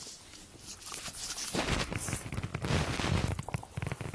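A pug–Jack Russell cross dog mouthing and knocking a rubber Kong Original toy about to work cheese out of it: a quick, irregular run of knocks, chewing and scrabbling starting about two seconds in.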